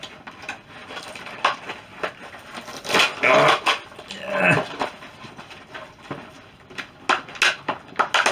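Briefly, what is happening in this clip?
Plastic toy packaging and an action figure being handled.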